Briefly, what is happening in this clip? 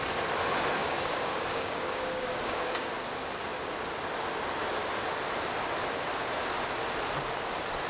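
Volvo excavator's diesel engine running steadily under load.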